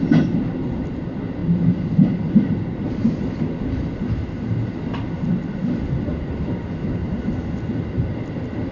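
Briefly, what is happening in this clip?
Tobu 850 series electric train running, heard from inside the front car: steady low running noise.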